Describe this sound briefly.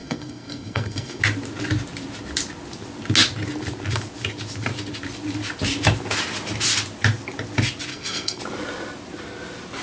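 Scattered small clicks, taps and scrapes of hands seating a tablet's main circuit board back into its housing.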